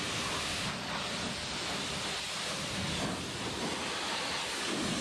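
Pressure washer jet spraying a car's tire and wheel arch: a steady hiss of high-pressure spray with water spattering off the rubber and paint, swelling and easing as the wand sweeps.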